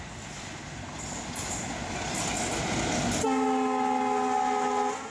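WDM-3A ALCO diesel-electric locomotive running light, its engine and wheel noise growing louder as it approaches. About three and a half seconds in, as it passes, it sounds its horn in one steady blast of under two seconds that cuts off sharply.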